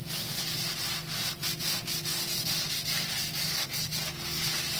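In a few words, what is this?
cloth wiping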